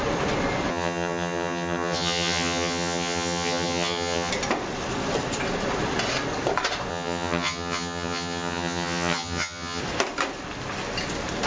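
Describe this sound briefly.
Food frying in a wok over a gas burner.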